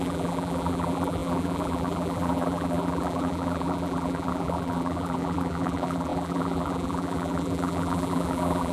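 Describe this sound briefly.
Steady drone of motorized outrigger fishing boats' engines running, mixed with a rushing wash of wind and sea.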